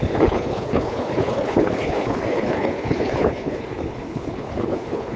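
Wind buffeting the microphone over the wash of surf breaking on the beach, with a few brief gusty bumps.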